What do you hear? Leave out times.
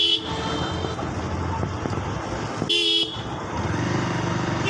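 Motorbike riding through street traffic: steady engine and road noise, with vehicle horns honking repeatedly in short toots of different pitches.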